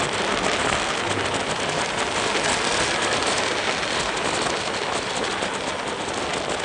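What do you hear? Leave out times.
Steady rush of wind over the microphone mixed with tyre and road noise from riding along a road in traffic.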